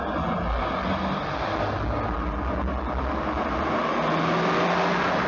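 Heavy highway traffic passing close: a minibus, light trucks and cars driving by, engine noise and tyre noise in a continuous din. It swells a little about three and a half to four and a half seconds in as a truck goes past.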